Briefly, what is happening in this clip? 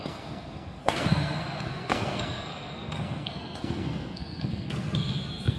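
Doubles badminton rally: a string of sharp racket strikes on the shuttlecock, with shoes squeaking briefly and footfalls thudding on the wooden court floor.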